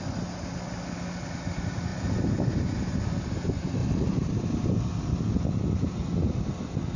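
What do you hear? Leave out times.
Road traffic noise: passing vehicles and a steady low hum.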